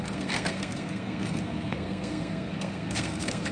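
Hands rubbing and pressing on cut polystyrene foam pieces: faint squeaky scraping and crackling, with a few sharper clicks. A low steady hum runs underneath.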